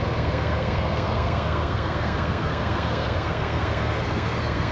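Steady low drone of a cargo ship's diesel engine as the ship moves upriver.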